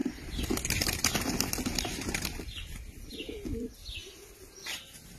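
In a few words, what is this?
pigeon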